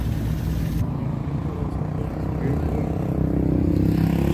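A vehicle engine running at low speed, growing louder over the last second or so.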